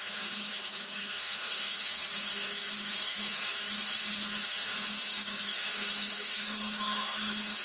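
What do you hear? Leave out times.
DEKO handheld rotary tool running at high speed with a diamond bit, grinding to widen the valve hole in a ceramic toilet cistern. It makes a steady high-pitched whine over a low hum.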